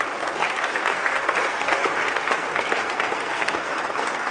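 A congregation applauding: many hands clapping at once, steady throughout.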